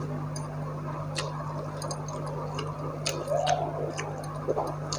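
Irregular sharp clicks and crackles of a person eating with her fingers: crunching and picking at crisp fried food, over a steady low hum.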